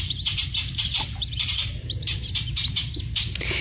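Two-day-old Welsh Harlequin ducklings and a White Chinese gosling peeping: many short, high peeps in quick succession.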